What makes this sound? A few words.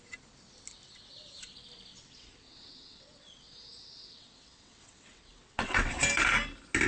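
stove parts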